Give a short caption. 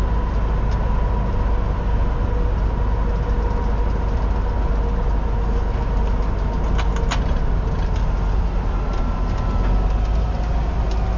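Heavy truck driving on the road.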